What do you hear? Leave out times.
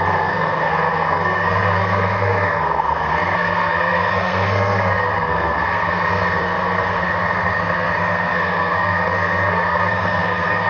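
Quadcopter's electric motors and propellers droning steadily, heard from the GoPro mounted on it, the pitch dipping briefly a few times as the throttle changes.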